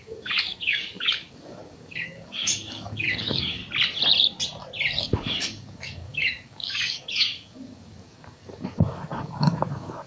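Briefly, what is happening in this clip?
Budgerigars, a green hen and her 34-day-old chicks, chirping in quick short calls in the nest box.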